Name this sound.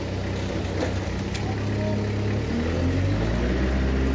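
forklift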